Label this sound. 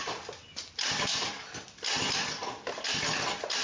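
pull starter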